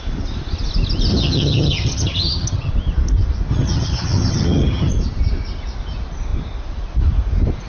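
Small birds singing in short phrases of fast, repeated high notes, once in the first two seconds and again around four seconds in, over a gusty low rumble of wind on the microphone.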